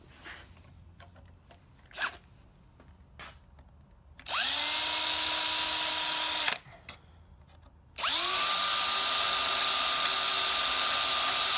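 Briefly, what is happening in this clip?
Cordless drill boring through a stainless steel plate with a twist bit.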